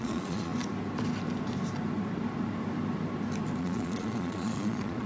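Folded banana leaf being cut and handled: faint crisp rustling scrapes in a few short spells, with a sharp tick a little under one and a half seconds in, over a steady low hum.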